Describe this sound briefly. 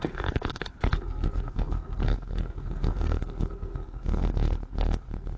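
Jeep driving along a gravel dirt track, heard from a dash camera inside the vehicle: a steady low engine and road drone with frequent knocks and rattles as it bumps over the gravel.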